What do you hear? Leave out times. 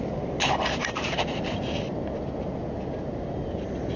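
Steady low rush of wind and surf.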